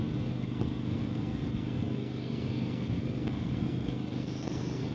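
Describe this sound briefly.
Harley-Davidson XL1200N Sportster's air-cooled 1200 cc V-twin running steadily while cruising, with constant wind and road noise.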